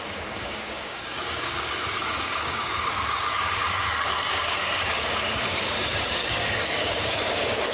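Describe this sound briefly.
An HO-scale model freight train led by a Rapido MLW M420W locomotive passing close by: a diesel engine sound, most likely from its sound decoder, over the rolling of the wheels on the track.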